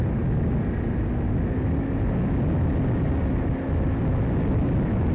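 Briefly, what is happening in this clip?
Radio-controlled airplane in flight, heard from its onboard camera: steady rushing wind over a droning motor and propeller.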